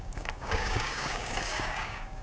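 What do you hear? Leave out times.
Mostly near silence with faint handling sounds.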